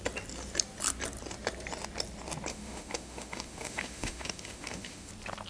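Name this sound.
chewing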